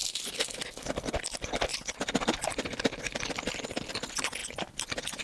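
Close-miked eating sounds: food being torn, handled and chewed, a dense run of small clicks and crackles.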